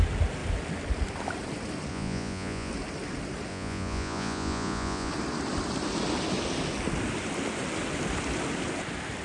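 Shallow stream flowing steadily over a gravel bed, an even wash of moving water, with a few low thumps on the microphone in the first second.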